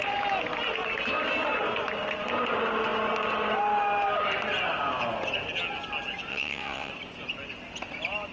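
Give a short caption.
Voices of people talking around the tennis courts, heard over the courts' open-air sound.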